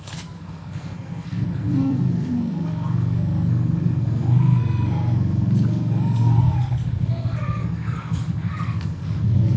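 Crunching bites of a chocolate wafer, with a low hummed "mmm" of tasting running through most of it. A few short rising-and-falling calls come in the middle.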